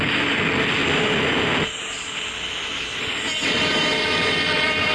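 Train running noise: two loud stretches of rushing rail noise, the first stopping abruptly a little under two seconds in, the second starting abruptly about three and a half seconds in with a faint high whine in it.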